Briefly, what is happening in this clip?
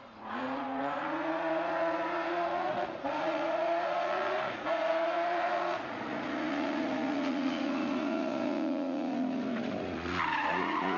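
Rally cars at full throttle on a tarmac stage, passing one after another. Engines rev hard and drop through gear changes.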